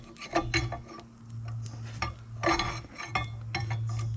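Hammer blows on a steel chisel, sharp metallic clinks at an irregular pace, splitting and driving the bearing retainer ring off a Jeep Wrangler rear axle shaft. There are a few quick strikes in the first second and a louder one near the middle, over a steady low hum.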